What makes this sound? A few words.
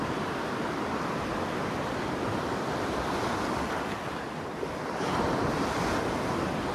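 ocean waves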